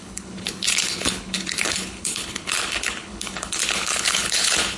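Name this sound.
handling noise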